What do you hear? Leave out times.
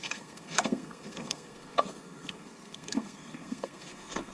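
Irregular clicks, taps and light knocks of small engine parts handled by hand as fuel injectors and their retaining clips are pressed back into place.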